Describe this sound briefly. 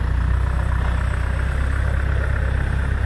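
Classic Land Rover Defender 90's engine running steadily at low revs as it crawls over timber sleepers and drives past.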